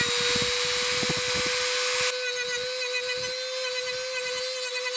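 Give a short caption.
High-speed rotary tool with a carving burr whining steadily as it textures wood, its pitch creeping slightly upward. A rougher grinding comes and goes as the burr bites into the wood.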